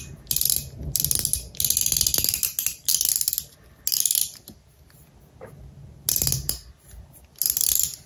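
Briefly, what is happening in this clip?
Gao Studios Chiz mechanical fidget ring being rotated by hand: its outer band turns on the stainless steel core over ball-and-spring detents, giving short bursts of rapid ratchet-like clicking.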